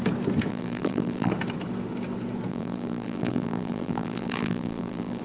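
Scattered small plastic clicks and wire rustles as hands fasten a cable tie around the wiring and plastic tube on a bidet seat's water-heater tank, with one sharper click about four and a half seconds in.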